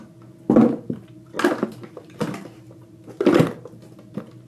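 Plastic toiletry bottles knocking and clattering together as they are handled and put back into a container, about five separate bursts of clatter.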